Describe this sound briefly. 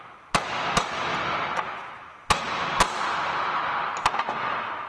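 Hammer striking a steel race driver to drive bearing races into a Jaguar IRS output shaft's brake caliper bracket.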